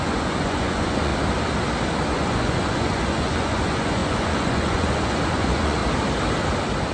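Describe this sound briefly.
Waterfall and cascades rushing: a steady roar of falling water.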